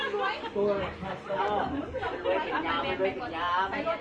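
A group of women chatting: several voices talking and greeting one another.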